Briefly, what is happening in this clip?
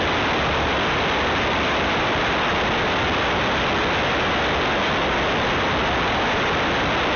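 Steady, very loud rush of wind and propeller noise on the tiny onboard camera of a flying radio-controlled RV-4 model airplane, overloaded into an even hiss-like roar with no change through the flight.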